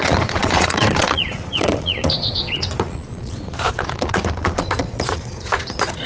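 Foley for a small animal creeping along a thin twig: a scatter of light clicks and scratches. A few short high chirps that fall in pitch come about one and a half to two seconds in and again near the end.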